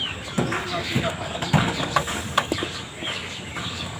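Short, falling bird chirps repeating every second or so, with a few sharp knocks in the middle and faint voices in the background.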